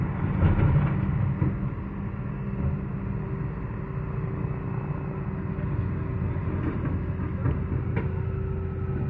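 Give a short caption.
Heil Powerlink refuse truck running steadily while the bin lift empties blue wheelie bins, heard through a closed window. Occasional knocks and clatter from the bins.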